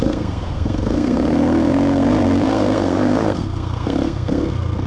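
KTM 690 Enduro's single-cylinder engine pulling through deep sand, its revs rising and falling as the throttle is worked.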